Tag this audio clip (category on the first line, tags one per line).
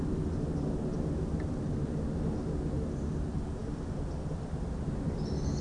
Soundscapes > Nature
alice-holt-forest
data-to-sound
Dendrophone
natural-soundscape
phenological-recording
raspberry-pi
sound-installation
weather-data